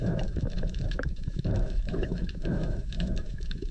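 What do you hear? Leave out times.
Muffled underwater sound of a diver handling a speared salmon on a spear shaft: irregular low thumps and water movement, with scattered light clicks.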